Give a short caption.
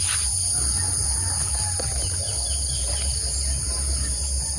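Insects droning steadily at a high pitch, with faint bird chirps now and then and a low rumble underneath.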